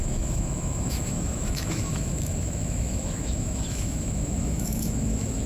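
Steady high-pitched insect drone over a low outdoor rumble, with a few faint clicks.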